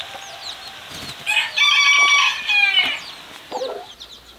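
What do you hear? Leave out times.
Rooster clucking.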